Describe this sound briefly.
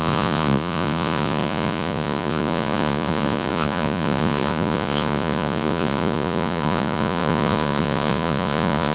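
Cessna 172's four-cylinder piston engine and propeller running steadily at low power in the cockpit during the landing rollout.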